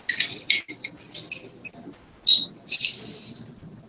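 Hand-held citrus press squeezing a lemon half: a few faint clicks and squelches, a sharper click about two and a half seconds in, then a brief hiss.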